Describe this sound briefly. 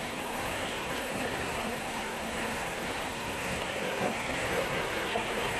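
Steady ambient din with indistinct voices mixed into it, even in level throughout with no distinct events.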